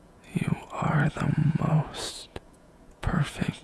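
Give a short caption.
A man's soft, close-up whispered voice in three short phrases, with a couple of sharp clicks between them.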